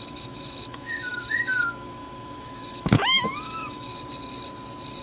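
Black kitten making tiny high-pitched meows: a pair of faint chirping squeaks about a second in, then a louder, sharper meow about two and a half seconds in.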